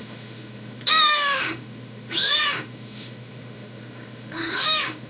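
A grey kitten meowing three times, each short meow rising and then falling in pitch, spaced roughly a second and a half apart.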